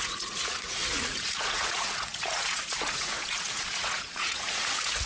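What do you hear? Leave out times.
Hands splashing and sloshing in shallow muddy water among water hyacinth as they grope through the mud: a continuous run of irregular small splashes and trickles.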